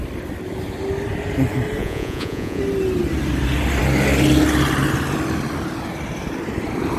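A car driving past on the road, its engine and tyre noise swelling to a peak about halfway through and then fading.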